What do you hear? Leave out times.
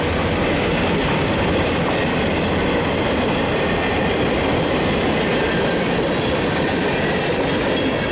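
Tank cars of a CSX mixed freight train rolling over a level crossing, wheels clattering on the rail joints, while the crossing's Western Cullen Hayes mechanical bell rings with rapid even strokes.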